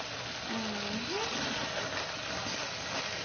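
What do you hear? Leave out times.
Chicken pieces and chopped vegetables sizzling in a stainless steel pot as they are stirred with a slotted spatula. A steady frying hiss runs under repeated short scrapes of the spatula against the pot.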